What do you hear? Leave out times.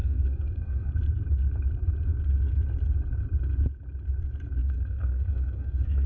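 Wind buffeting a bicycle-mounted action camera's microphone, over a deep tyre rumble on rough asphalt, with scattered clicks and rattles from the bike.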